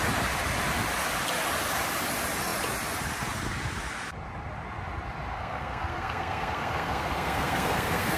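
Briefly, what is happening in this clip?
Steady rushing noise of a large bunch of road cyclists riding past, their tyres on tarmac, mixed with wind on the microphone.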